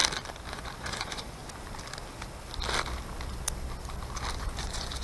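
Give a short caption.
Scattered clicks, scrapes and rustles of camp cooking gear being handled while a soup-and-noodle dinner is prepared in a pot, over a steady low rumble.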